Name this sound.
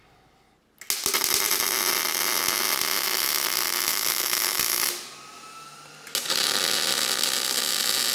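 MIG welder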